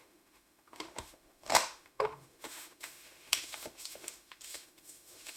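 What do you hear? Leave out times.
Hands folding and creasing kraft paper around a small parcel.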